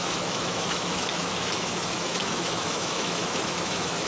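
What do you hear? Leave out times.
Recorded rain falling steadily, an even hiss of drops with no thunder, over a faint steady low tone.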